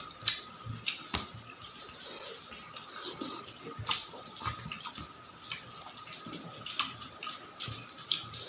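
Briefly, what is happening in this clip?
Close-miked eating by hand: wet squishing as fingers mix rice with potato gravy on a steel plate, and smacking chewing.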